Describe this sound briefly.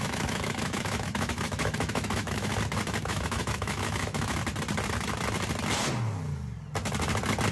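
Nitromethane-burning supercharged Hemi dragster engine running as a cackle car: a loud, rapid crackle like machine-gun fire.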